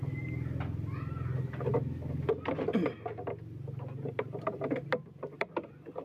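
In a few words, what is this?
engine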